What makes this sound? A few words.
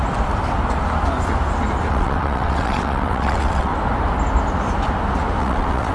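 creek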